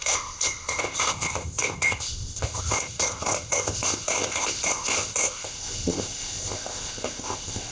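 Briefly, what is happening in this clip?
Minced garlic frying in a stainless steel bowl over a wood fire.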